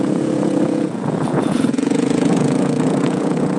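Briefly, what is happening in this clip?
Off-road dirt bike engines running and revving up and down while riding through sand dunes.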